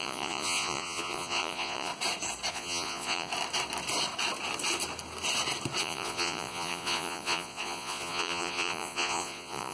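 Scissors cutting through a sheet of EVA craft foam: a quiet run of short snips and clicks as the blades work along the sheet, with the foam rustling as it is handled.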